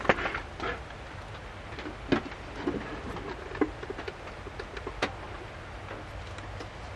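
Scattered raindrops tapping irregularly on a van's roof, a few light ticks a second apart over a faint steady background.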